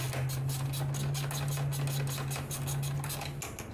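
Ratcheting wrench clicking in a fast, even run, about six clicks a second, as a bolt on the rear hub and suspension is worked, with a steady low hum underneath.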